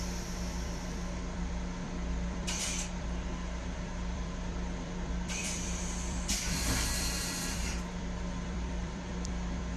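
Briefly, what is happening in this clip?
Steady low rumble and hum of an M7 electric railcar, heard from inside its small restroom.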